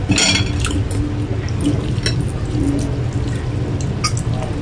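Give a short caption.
A metal fork clinking and scraping against a glass bowl of noodle soup, with small wet clicks of broth and noodles.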